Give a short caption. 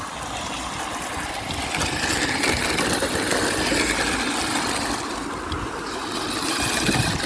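Hawkin's Bazaar Colossus toy radio-controlled monster truck driving over gravel and grass, its small electric motor and gears whining up and down as it speeds up and slows.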